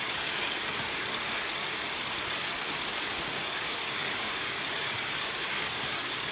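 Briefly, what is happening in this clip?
LBSC Heilan Lassie, a 3.5-inch gauge live steam model of an LNER A1 Pacific, running along the track under steam. A steady mix of its exhaust and its wheels on the rails, heard close behind the cab.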